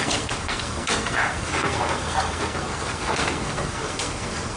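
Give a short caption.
Scattered light clicks, taps and rustling as a Mazda Miata's soft top and its frame are handled and fitted, in an irregular pattern with no steady rhythm.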